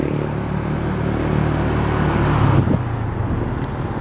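Vehicle engine running steadily under wind and road noise while travelling, with a short rise in the engine note about three quarters of the way through.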